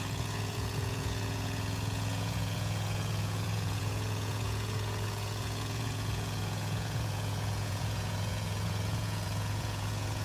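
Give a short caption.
Engine of a lifted mud truck with a Volkswagen bus body running at steady revs as it crawls through a mud pit on oversized lugged tyres.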